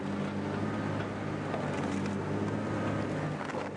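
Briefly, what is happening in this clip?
Badger shear shredder's rotating hooked cutters chewing palm tree trunks, roots and fronds: a steady machine drone with irregular, repeated cracking and splintering of wood.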